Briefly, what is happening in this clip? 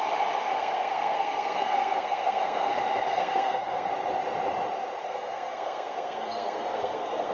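JR East E231 series 500 subseries electric commuter train, its traction equipment newly renewed, passing at speed.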